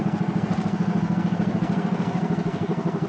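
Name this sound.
boat engine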